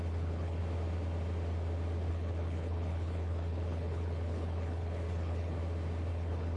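Socata TB-9 Tampico's four-cylinder Lycoming piston engine and propeller running steadily in flight, heard inside the cockpit as a constant low drone.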